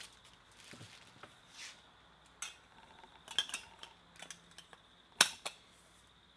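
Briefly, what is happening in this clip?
Parts of an IKEA Tertial work lamp being handled and fitted together by hand.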